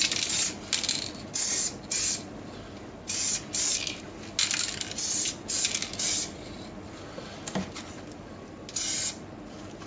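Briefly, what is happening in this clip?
Aerosol can of chrome spray paint hissing in many short bursts.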